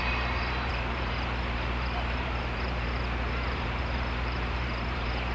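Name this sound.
ambient noise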